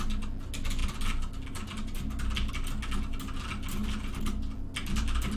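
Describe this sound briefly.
Typing on a computer keyboard.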